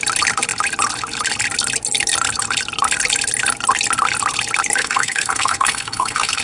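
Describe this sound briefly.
Water trickling and dripping, a continuous irregular patter of small drops and splashes.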